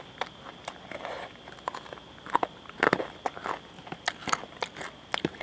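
Close-miked crunchy chewing of a raw green chilli: irregular crisp crunches and wet mouth clicks, loudest about two and a half seconds in.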